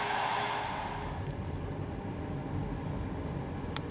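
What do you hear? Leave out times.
An electric passenger train running past.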